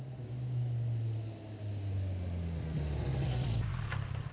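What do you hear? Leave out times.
2014 Kawasaki Z1000's inline-four engine accelerating through the gears.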